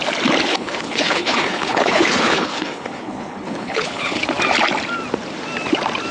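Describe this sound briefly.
Hooked trout splashing and thrashing at the water's surface in irregular bursts as it is played in close to the bank.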